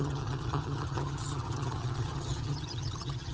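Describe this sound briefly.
Car engine running steadily with a low rumble, a few light clicks over it.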